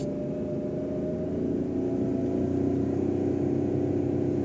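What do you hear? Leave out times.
A car's engine running steadily, heard from inside the cabin, its pitch drifting slightly as it drives.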